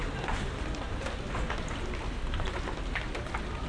berlin, friedelstraße: unter baugerüst - the city, the country & me: under a scaffold
the city, the country & me: july 7, 2012
99 facets of rain
Berlin, Germany, 19 July